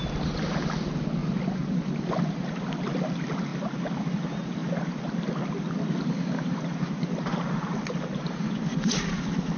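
Steady outdoor noise of wind and small waves lapping at a lake shore, with a few faint clicks about eight and nine seconds in.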